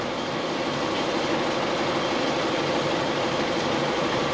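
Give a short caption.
Isuzu D-Max ute's diesel engine.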